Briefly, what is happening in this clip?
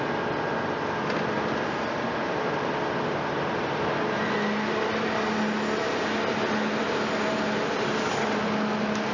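Cat 374 long-front demolition excavator with its Cat C15 diesel engine running under working load: a loud, steady machine noise.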